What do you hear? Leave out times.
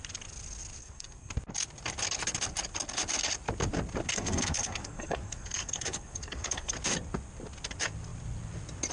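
Metal tools and parts clinking and rattling in bursts of sharp clicks, with quieter gaps between.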